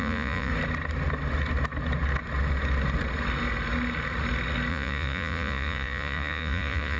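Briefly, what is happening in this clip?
Mountain bike rolling fast down a gravel lane, heard from a camera mounted on the fork beside the knobby front tyre: a steady loud rumble of tyre on gravel with wind buffeting the microphone.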